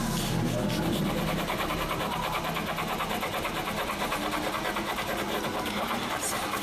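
Wax crayon scratching back and forth on paper in quick, even strokes, about five a second, as a picture is coloured in.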